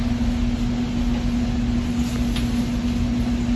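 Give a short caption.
Steady background hum: one constant low tone over a low rumble, with no other events.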